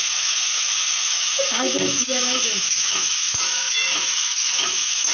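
Carrot pieces sizzling in hot oil in a steel kadai, stirred with a spatula, as a steady hiss. Two sharp clicks come in the second half.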